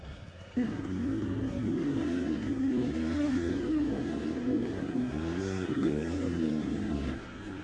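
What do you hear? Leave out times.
KTM dirt bike engine revving hard on a steep rocky hill climb.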